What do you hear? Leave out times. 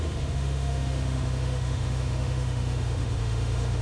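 Ed Pink-built 4.0-litre air-cooled flat-six of a Singer-reimagined Porsche 964 with individual throttle bodies starting up.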